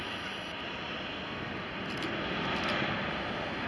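Airbus A380's four jet engines running as the airliner rolls down the runway: a steady, noisy rumble that grows slowly louder.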